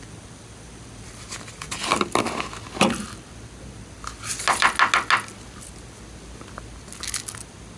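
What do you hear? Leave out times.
Hands kneading and stretching glossy slime mixed with small beads, giving many quick small clicks and pops.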